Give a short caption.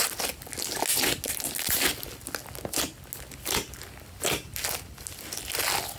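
Hands squishing, stretching and pressing a big mass of glossy slime mixed with small beads, giving clusters of quick wet clicks and pops as air pockets burst.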